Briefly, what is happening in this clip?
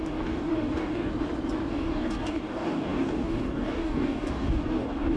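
Bicycle tyres rolling on asphalt with a steady hum, under wind buffeting on the handlebar microphone.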